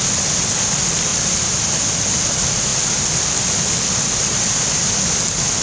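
Water pouring over a small waterfall and splashing into fast white water below, a steady, even rush with a lot of hiss.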